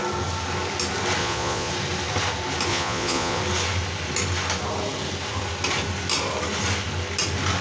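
Okra, onion and tomato sizzling in a kadhai while a metal spatula stirs them, scraping and clinking against the pan about once a second at uneven intervals.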